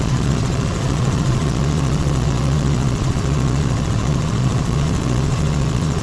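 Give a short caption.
Helicopter in flight: a loud, steady drone of rotor and engine with a strong low hum that does not change.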